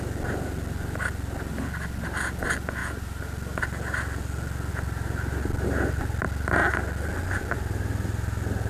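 A vehicle engine idling with a steady low rumble that shifts slightly in pitch about three quarters of the way through, with a few sharp clicks, the loudest about six seconds in.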